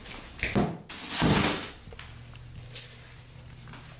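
A sharp knock, then a brief rustling scrape and a light click, over a faint low hum.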